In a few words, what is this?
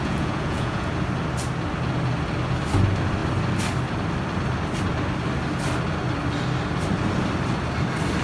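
trowel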